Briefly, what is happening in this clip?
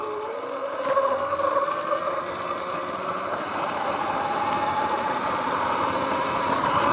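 Sur-Ron X electric dirt bike's motor and drivetrain whining as it accelerates.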